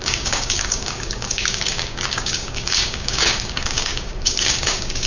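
Foil trading-card pack wrapper crinkling in the hands as it is torn open and handled: a faint, irregular run of crackles.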